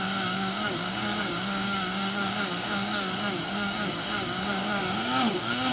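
Countertop blender running, pureeing tomato, vegetables and oil into gazpacho: a steady motor hum whose pitch starts to waver up and down near the end as the load in the jar shifts.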